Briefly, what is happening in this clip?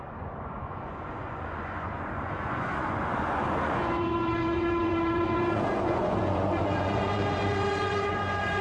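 Scania tipper truck approaching with its engine and tyres growing louder.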